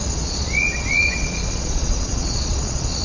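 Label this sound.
insects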